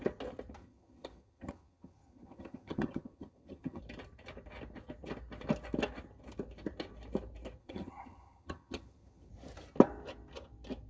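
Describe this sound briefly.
Metal clinks and clicks of a replacement mower deck spindle housing and its nuts being fitted to a steel deck by hand.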